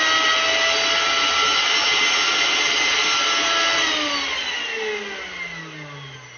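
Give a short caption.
Preethi Crown 500-watt mixer grinder motor running empty with no jar fitted.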